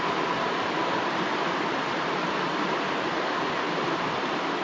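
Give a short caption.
Shallow rocky mountain stream running over stones.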